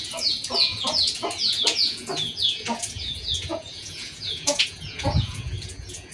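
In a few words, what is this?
animal call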